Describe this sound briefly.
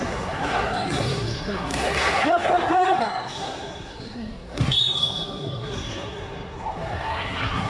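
Basketball game in a large indoor hall: the ball bouncing on the wooden court, and players' voices calling out and echoing through the hall.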